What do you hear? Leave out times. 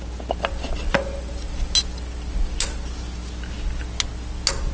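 Distributor cap with its spark plug wires being handled and fitted back onto the distributor of a Farmall 100 engine: scattered light plastic clicks and wire rattles.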